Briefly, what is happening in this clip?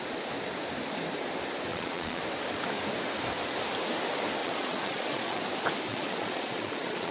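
Steady rush of a fast-flowing river running close below, with a few faint knocks of footsteps on the wooden boards of a footbridge.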